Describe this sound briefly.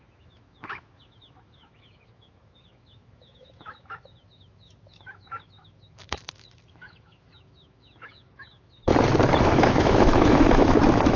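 Ducklings and ducks calling: scattered loud quacks over a steady low hum.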